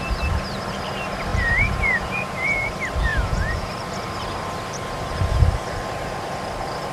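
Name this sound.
bird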